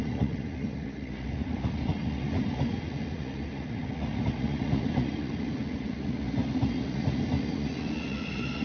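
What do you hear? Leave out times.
Thameslink Class 700 electric multiple unit moving slowly past.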